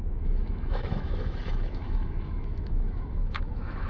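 Steady low rumble of wind on the microphone, with brief splashes as a hooked pike thrashes and swirls at the surface, about a second in and again late.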